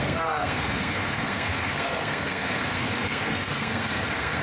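Steady rain falling, an even hiss, with a brief voice about half a second in.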